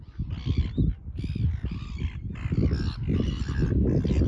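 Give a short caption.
Gulls calling.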